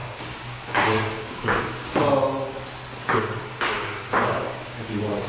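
Hard-soled dress shoes stepping on a wooden floor in the salsa basic rhythm: sharp taps in groups of three with a pause between, marking the 1-2-3, 5-6-7 count. A man's voice counts the beats between the steps.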